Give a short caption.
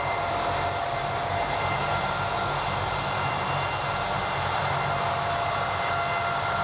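Vickers Vanguard freighter's four Rolls-Royce Tyne turboprops running steadily while taxiing: a constant high whine of several tones over a broad rushing engine noise.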